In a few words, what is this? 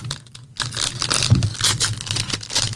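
foil wrapper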